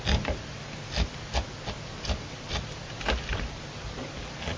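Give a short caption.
Kitchen knife cutting a shiromutsu (oomehata) fish open along its back on a wooden cutting board: faint irregular clicks and crunches as the blade goes through the backbone and rib bones.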